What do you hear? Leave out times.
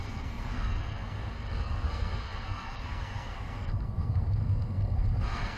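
Wind rushing over the camera microphone during a paraglider flight in strong wind: a continuous low rumbling buffet that swells and eases, with faint higher tones coming and going.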